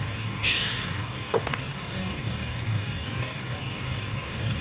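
Steady low background hum, with a short rustle a little under a second in and a couple of sharp clicks about one and a half seconds in: handling noise as the phone is moved and its lens covered.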